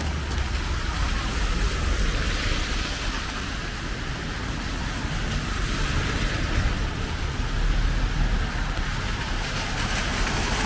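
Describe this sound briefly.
Rain falling on a city street while cars pass on the wet road, their tyre hiss swelling and fading several times over a constant low rumble.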